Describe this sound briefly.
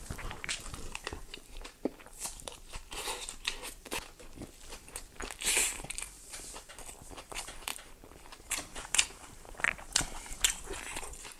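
A person chewing mouthfuls of food close to a clip-on microphone: irregular wet crunches and small clicks that go on throughout.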